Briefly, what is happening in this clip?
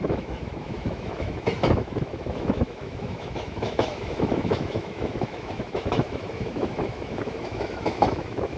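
Passenger train running along the track, heard from inside the coach.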